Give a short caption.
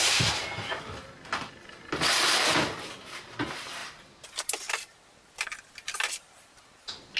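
Two long airy hisses.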